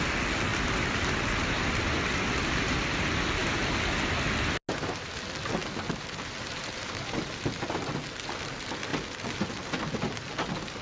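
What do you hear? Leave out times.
Hailstorm: a dense, steady roar of hailstones and rain pelting the ground.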